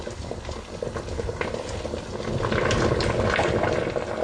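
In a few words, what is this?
boiling water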